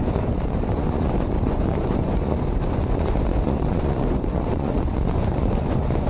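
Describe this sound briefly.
Steady low rumble of wind buffeting the microphone, mixed with engine and road noise from a motorcycle cruising at highway speed.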